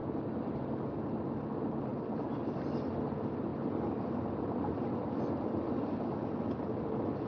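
Steady road and engine noise heard inside a moving car's cabin.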